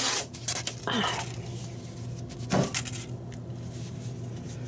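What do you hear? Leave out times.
Paper packaging rustling and tearing in a few quick bursts as a crescent dough sheet is unwrapped.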